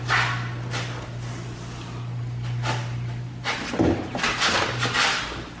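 A woman groaning and breathing hard with effort as she struggles to climb out of a car seat, in two bouts: one near the start and a longer one about four seconds in. A low steady hum runs under the first part and stops a little before the second bout.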